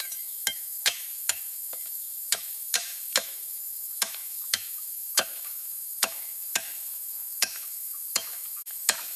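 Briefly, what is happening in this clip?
Cleaver blade chopping into a wooden branch.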